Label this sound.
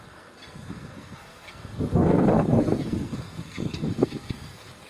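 lapwing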